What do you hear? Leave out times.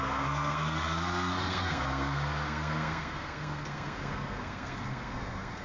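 A car driving past at a road junction.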